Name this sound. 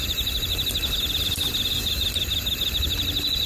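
insects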